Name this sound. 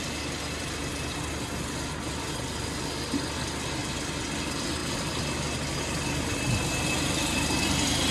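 engine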